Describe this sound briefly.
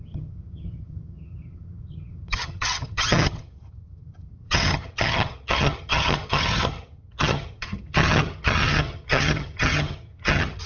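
Workshop tool sounds: scattered knocks and handling.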